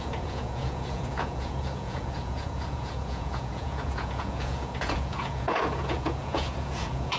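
Stir stick ticking and scraping against a small cup while two-part epoxy (clear resin and hardener) is mixed, with light irregular ticks and one louder clack about six seconds in.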